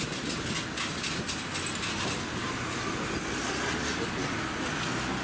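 Hankai 701-series tram standing at the platform, its equipment giving a steady low hum, with scattered light clicks and taps over it.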